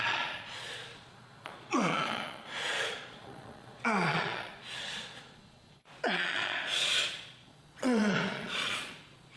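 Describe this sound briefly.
A man grunts and exhales hard with each rep of dumbbell tricep kickbacks.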